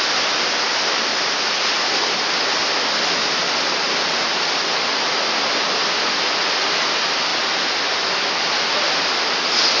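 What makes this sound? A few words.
ocean surf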